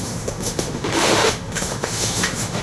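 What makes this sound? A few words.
zipper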